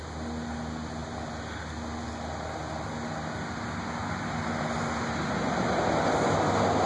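Steady background noise with a faint low hum, swelling louder over the last few seconds.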